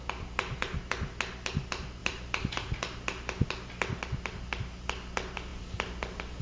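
Chalk writing on a chalkboard: a quick, irregular run of sharp taps and clicks, about five a second, as the chalk strokes out letters.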